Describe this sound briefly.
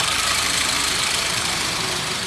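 A car engine idling steadily, a constant low hum with no change in speed.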